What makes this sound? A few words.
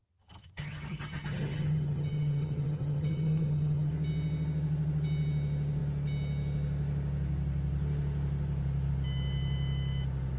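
car engine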